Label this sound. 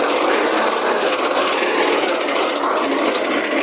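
garbage truck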